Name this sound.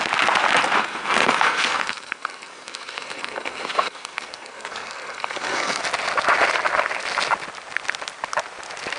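footsteps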